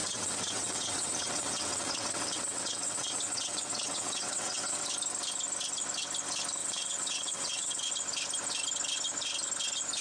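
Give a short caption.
Crash-damaged 1988 Toyota Camry's 3S-FE four-cylinder engine running just after a jump start.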